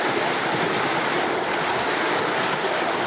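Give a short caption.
Miniature ride-on steam train running on raised track, heard from the passenger car: a steady rushing noise of wheels on rail and the locomotive's steam.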